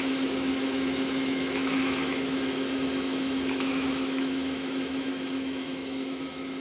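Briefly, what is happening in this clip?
Automatic TIG seam welder running a weld: a steady hum over an arc hiss.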